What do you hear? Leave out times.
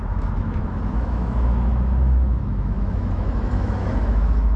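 Road traffic passing on the street alongside, swelling and fading several times, over a steady low wind rumble on the microphone.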